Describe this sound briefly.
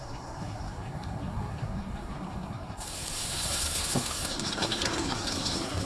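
Birds chirping in woodland over a low outdoor rumble.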